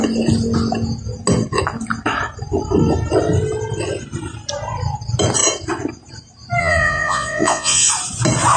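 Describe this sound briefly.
A metal spoon clinking and scraping against a plate of rice in repeated short taps.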